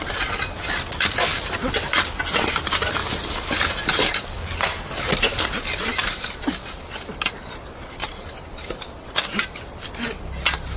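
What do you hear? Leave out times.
Irregular light clicks and small metallic clinks, some louder than others.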